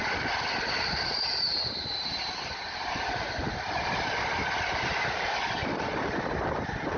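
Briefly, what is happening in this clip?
PKP Intercity passenger train running through a station: loud rumble of wheels on rail.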